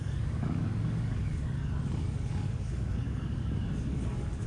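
Indian Pursuit motorcycle's V-twin engine running steadily at low speed as the bike rolls slowly, heard from the rider's seat.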